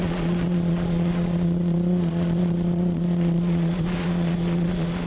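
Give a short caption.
DJI Phantom FC40 quadcopter's four brushless motors and propellers in flight, heard from the aircraft itself: a steady hum with small shifts in pitch over a hiss of air.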